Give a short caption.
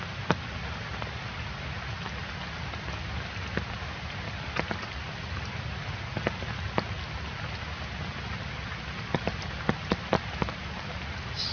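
Steady rain falling, with scattered sharper drop ticks.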